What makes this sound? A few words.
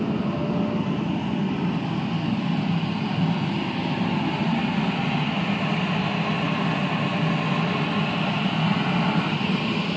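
slitter rewinder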